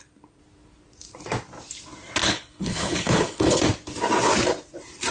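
Cardboard box and packing paper being handled: near silence at first, then irregular rustling and scraping from about one and a half seconds in, growing busier and louder.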